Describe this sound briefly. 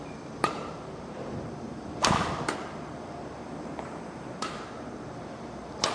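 Badminton racket strings striking shuttlecocks.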